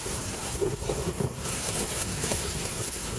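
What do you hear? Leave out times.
Wind buffeting the microphone on a boat at sea: a steady low rumbling noise with a few brief louder gusts.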